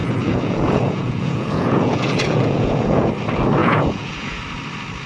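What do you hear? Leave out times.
Case 580 Super M backhoe loader's diesel engine running steadily as the backhoe arm is worked.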